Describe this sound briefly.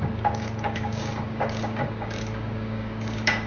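Hand tools working on a motorcycle's rear axle and chain adjusters: scattered metallic clicks and knocks.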